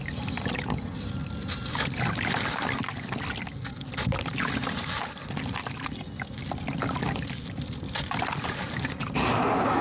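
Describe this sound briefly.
A sand-and-cement block crumbled by hand into a bowl of water: gritty crunching and crackling as it breaks apart, with grains and pieces splashing and trickling into the water.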